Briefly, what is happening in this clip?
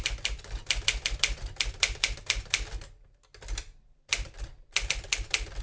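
Smith-Corona Silent-Super manual typewriter being typed on.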